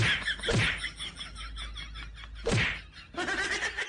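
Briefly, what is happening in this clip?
A few sharp whacks over busy, jumbled sound.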